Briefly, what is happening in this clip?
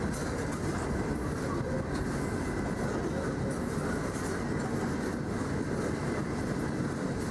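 Freight train passing close by.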